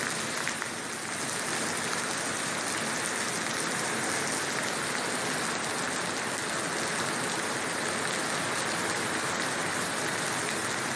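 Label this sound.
rain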